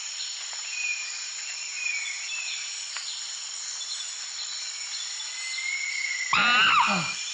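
Steady high-pitched insect chorus with a few short whistling calls over it. About six and a half seconds in, a man's voice shouts "Oh!" loudly.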